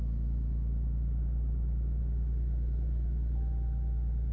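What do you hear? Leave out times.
Ram pickup's Cummins diesel heard from inside the cab while cruising, a steady low drone through its large-diameter aftermarket exhaust, a lot louder at cruising speed than a stock truck.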